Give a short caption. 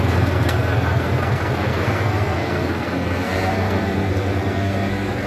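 Steady low rumble of motor traffic, engine noise of a car or other vehicle running nearby.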